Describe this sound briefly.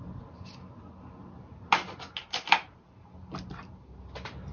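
Paper being handled and rubbed down by hand on a collage journal page. It makes a steady dry rustling.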